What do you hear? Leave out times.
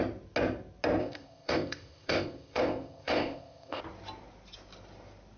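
Hammer taps on a kart engine cylinder clamped on a lathe, knocking it over a little at a time to centre it under a dial indicator.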